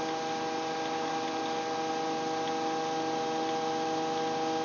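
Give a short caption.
Small helicopter in steady level flight, heard through the headset intercom as a steady hum made of several fixed tones over a faint hiss.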